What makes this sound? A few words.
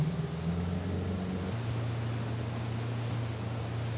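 outboard motor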